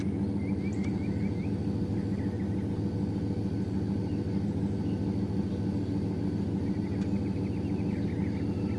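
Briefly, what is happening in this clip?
An engine idling steadily, a low even hum, with birds chirping now and then and a faint steady high insect tone.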